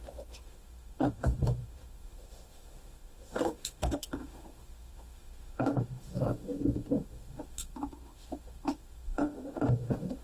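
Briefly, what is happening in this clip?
Irregular light clicks, taps and short scrapes of stiff 3.5 mm craft wire being pried apart with flat-nose pliers, the wires knocking against each other and the pliers.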